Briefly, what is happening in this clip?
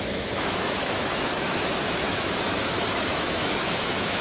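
Waterfall pouring down a rocky cliff into a stream: a steady, loud rush of falling water heard close up.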